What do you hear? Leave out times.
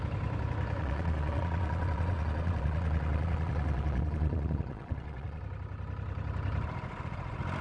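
Auxiliary diesel engine on a feed-tanker truck running steadily at a fast speed.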